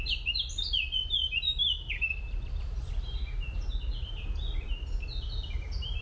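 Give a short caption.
A songbird singing in long phrases of rapid high notes, three bouts with pauses between them, over a steady low rumble.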